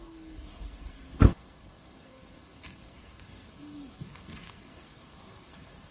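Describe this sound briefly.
Crickets or other autumn insects trilling, a steady high-pitched drone.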